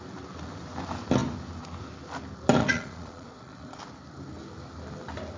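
A metal fork clinking against a steel cooking pot while stirring instant noodles in boiling water: one clink about one and a half seconds in, then a louder pair close together near the middle.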